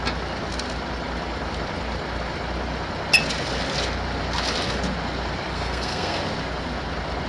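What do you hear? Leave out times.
Heavy diesel engine idling with a steady low throb.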